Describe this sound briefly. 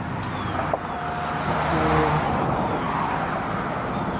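Road traffic.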